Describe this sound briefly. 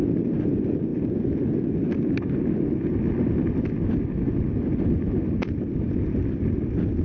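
Steady wind rumble on the microphone of a camera riding on a road bicycle at racing speed, mixed with tyre and road noise, with a few sharp ticks scattered through it.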